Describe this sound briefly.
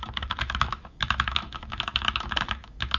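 Fast continuous typing on a Keychron K14 mechanical keyboard with Gateron Red linear switches: a dense stream of keystroke clacks.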